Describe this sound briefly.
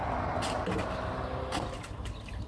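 Several light knocks and clicks at irregular intervals, over a low background hum.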